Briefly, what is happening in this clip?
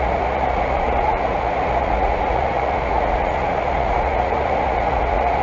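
Volvo Super Olympian double-decker bus heard from inside its upper deck: a steady engine and cabin rumble while it stands at a red light.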